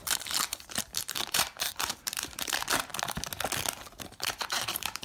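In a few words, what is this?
foil wrapper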